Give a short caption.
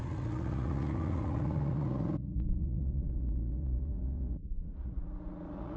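Car engine fading in and accelerating.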